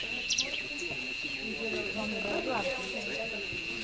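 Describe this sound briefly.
Low, indistinct voices of several people talking, over a steady high-pitched drone.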